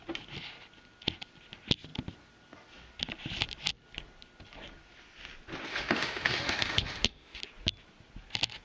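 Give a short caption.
Handling noise from the camera being moved and fingered: irregular rubbing and scraping with many sharp clicks and taps.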